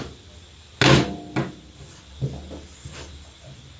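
Knocks and taps of a smartphone being handled and set down on a hard desk: a sharp knock at the start, a louder one about a second in, then a few lighter taps.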